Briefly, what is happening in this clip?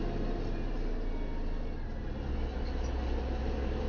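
Belarus MTZ-2022.3 tractor's six-cylinder turbodiesel running steadily, heard from inside the cab.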